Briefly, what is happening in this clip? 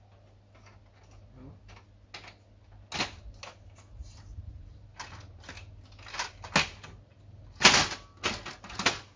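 Irregular clicks and knocks of plastic parts being handled and fitted during reassembly of a Canon LBP251 laser printer.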